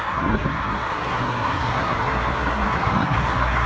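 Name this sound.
road traffic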